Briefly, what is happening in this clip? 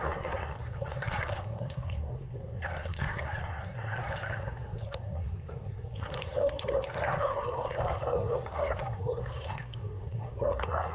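Shallow floodwater splashing and trickling as a hand moves through it, with a few sharp splashes.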